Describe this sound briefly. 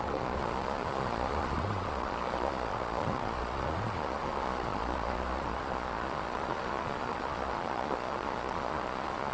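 Steady rushing, water-like noise with wind buffeting the microphone in uneven low rumbles.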